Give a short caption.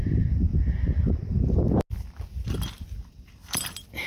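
Footsteps walking over rocky, gravelly desert ground.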